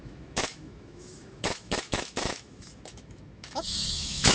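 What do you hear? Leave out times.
Metal clinks and clicks as a coil-spring compressor is fitted onto a car's front strut spring.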